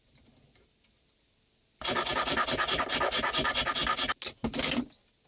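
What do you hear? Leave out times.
Small hand file and toothed planemaker's float rasping the beech wood inside a plane's blade mortise.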